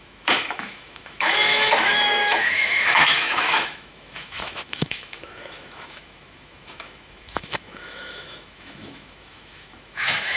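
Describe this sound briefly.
Automatic cigarette-filling machine (a converted Powermatic 3 Plus) working through its cycle.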